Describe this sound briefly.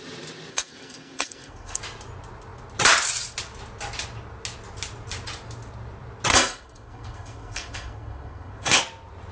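Spring-powered bolt-action airsoft rifle, a Snow Wolf replica of the Mauser Kar98k, shooting 6 mm BBs at a drinks can target.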